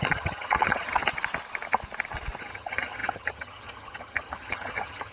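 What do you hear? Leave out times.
Skis and poles clattering on hard snow.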